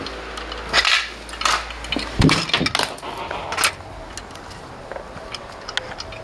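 Knocks, clicks and metallic rattles from handling a battered metal computer drive casing. The loudest is a single heavy thump about two seconds in, with smaller clatters before and after it.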